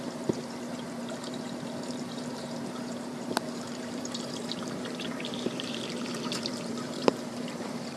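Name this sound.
aquarium water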